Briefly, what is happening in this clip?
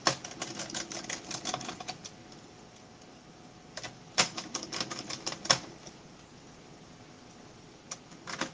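Small precision screwdriver driving the keyboard screws into a Dell Inspiron 5720 laptop's chassis: several bursts of light clicks and ticks, with quiet pauses between them.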